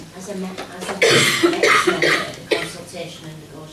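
A person coughing hard about four times in quick succession, close to a microphone, starting about a second in.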